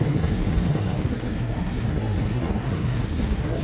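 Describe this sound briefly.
Wind buffeting a smartphone's microphone on a moving bicycle, with tyre noise from the asphalt path: a steady low rumble and hiss.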